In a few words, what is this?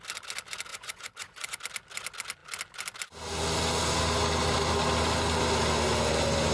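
typewriter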